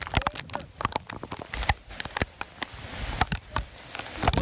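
Hurricane-force eyewall wind gusting with heavy rain. Dense, irregular crackling and pattering comes from the wind and rain hitting the microphone.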